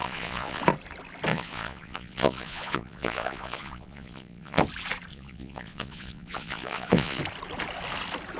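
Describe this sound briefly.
Kayak paddle blades dipping and pulling through seawater in irregular strokes, with splashes and water washing along the hull. A faint steady low hum runs underneath.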